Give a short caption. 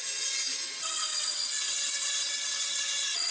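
High-speed rotary tool with a small abrasive cut-off disc grinding grooves into the rusty steel of a kukri blade. Its whine dips in pitch as the disc bears on the metal and recovers.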